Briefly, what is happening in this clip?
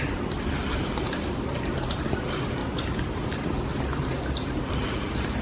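A West Highland White Terrier chewing a vegan pig's-ear chew, its teeth making irregular wet clicks and crunches against a steady low background noise.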